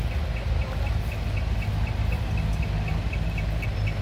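Heavy diesel trucks idling, a steady low rumble, with a faint high ticking repeating about four times a second over it.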